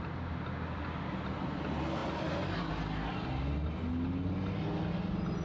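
Lamborghini Huracan EVO's 5.2-litre naturally aspirated V10 running loudly through its Akrapovic titanium exhaust in Corsa mode, the engine note rising as the revs climb about three seconds in.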